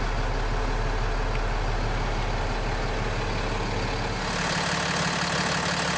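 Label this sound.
truck engine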